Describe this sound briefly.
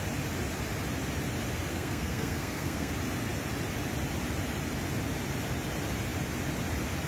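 A wide river waterfall pouring over a rock ledge into fast, churning water: a loud, steady rush of falling water that holds unchanged throughout.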